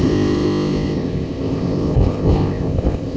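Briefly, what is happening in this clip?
Sport quad's engine heard from on board.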